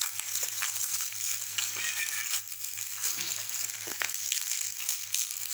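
Plastic parcel wrapping being torn open by hand in short rips and crinkles, tough to tear. A cat meows once about one and a half seconds in.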